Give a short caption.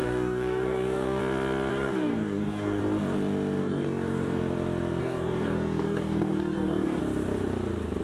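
Bajaj 200 cc single-cylinder engine of an AS200 converted to NS200, through a loud aftermarket SC Project-style full-system exhaust, pulling through the gears. The pitch climbs, drops at each shift and climbs again several times.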